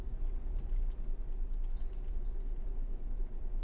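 Steady low rumble of a camper van cruising along a paved road, heard from inside the cab: engine and tyre noise with no change in pace.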